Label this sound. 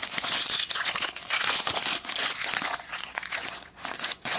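foil wrapper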